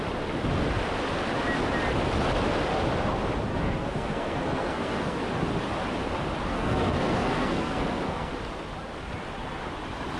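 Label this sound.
ocean waves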